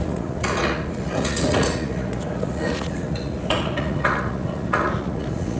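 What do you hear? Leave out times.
Wooden hand loom clacking and knocking as it is worked, weaving strips of newsprint: irregular sharp knocks over a steady low rumble.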